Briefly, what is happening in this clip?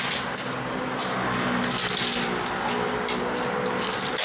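Light handling noise.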